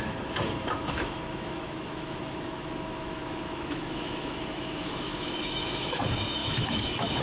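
Toe lasting machine running with a steady hum, giving a few sharp mechanical clacks just after the start. About five and a half seconds in, a quick run of clacks and a hiss comes as its pincers and wiper close on the toe of a boot.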